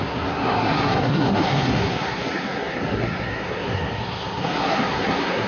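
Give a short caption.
Small sea waves breaking and washing on the shore in slow surges, with wind buffeting the microphone.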